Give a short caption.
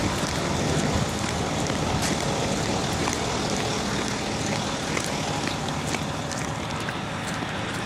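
Handling noise from a hidden camera carried while walking outdoors: wind on the microphone and clothing rubbing over it, with scattered small clicks and knocks.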